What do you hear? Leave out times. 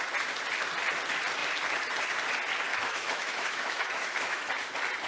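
Audience applauding.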